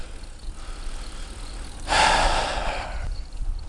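Wind rumbling on the microphone of a moving bicycle. About two seconds in, a loud breathy exhale from the rider starts suddenly and fades over about a second.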